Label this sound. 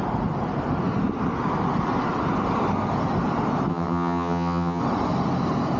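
vehicle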